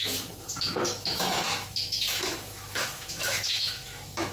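Hot cooking oil crackling in a wok in irregular spurts of sizzle, after a batch of catfish has been fried.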